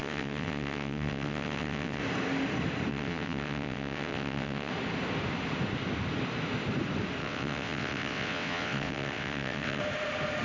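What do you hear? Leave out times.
PKP Intercity passenger coaches rolling along a station platform, with a steady rumble of wheels on rails.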